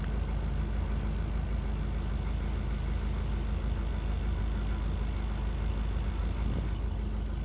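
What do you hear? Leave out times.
Boat motor running steadily at low speed, an even low drone with no change in pitch.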